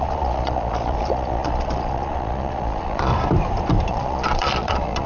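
Steady rush of flowing river water. From about three seconds in there is a quick run of six or seven sharp knocks and clatters, the loudest sounds here.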